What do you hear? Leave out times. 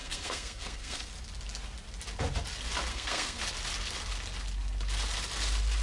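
Handling noises as a power cord in plastic packaging is pulled from a portable fridge: faint rustling and small clicks.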